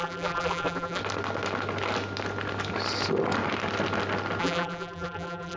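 Plastic vacuum-pack bag crinkling and crackling as red cabbage is squeezed out of it, a run of small crackles that thins out after about five seconds.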